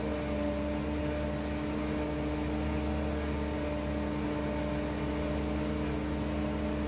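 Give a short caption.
Steady machine hum at one fixed pitch, with a low rumble underneath that swells and eases slightly.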